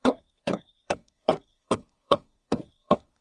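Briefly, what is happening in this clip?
Hammer blows on a chisel knocking out the thin fingers of wood left between saw kerfs in a pine 2x12, the waste splitting off in chips.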